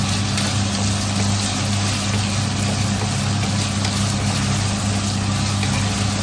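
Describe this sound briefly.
Chicken pieces and mushrooms sizzling in a frying pan as cream is stirred in with a wooden spatula, over a steady low hum.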